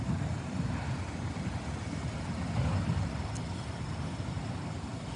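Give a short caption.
Freight train of autorack cars rolling past: a steady low rumble of steel wheels on the rails.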